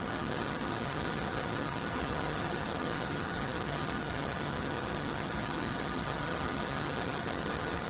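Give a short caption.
Model airplane's motor and propeller running steadily, heard from the onboard camera as a constant whine over rushing wind.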